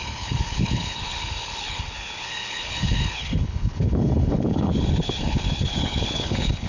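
A radio-controlled model bulldozer's motors and gearboxes whining, the pitch dipping and cutting out about three and a half seconds in before picking up again, over the crunching and clatter of gravel under its tracks and blade. The gravel noise is loudest just after the whine drops out.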